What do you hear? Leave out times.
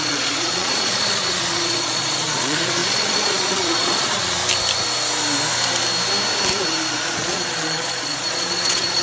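Bissell PowerForce bagless upright vacuum running over shag rugs, its motor pitch wavering up and down again and again as it works the pile, with a steady high whine.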